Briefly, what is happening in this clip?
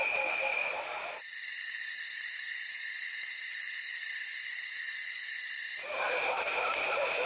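Night ambience of frogs and insects calling.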